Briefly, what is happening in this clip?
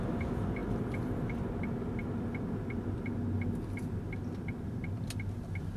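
Inside a moving car: steady engine and road rumble.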